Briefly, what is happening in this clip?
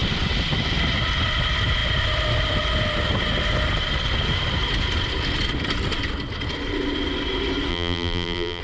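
21 hp vertical-shaft small engine on a motorized couch, running loud and steady while driving.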